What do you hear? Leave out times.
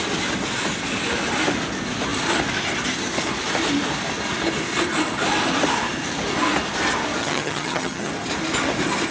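Freight cars rolling past at close range, their wheels clattering and clicking over the rail joints.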